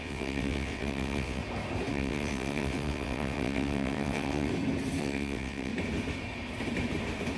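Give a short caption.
LHB passenger coaches of an express train rolling past on the track: a steady wheel-on-rail rumble with clatter over the rail joints and a thin high squeal.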